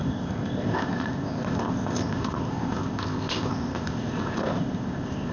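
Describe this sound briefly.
Stiff plastic blister packaging being cut with scissors and handled: irregular sharp snips, clicks and crackles of the plastic.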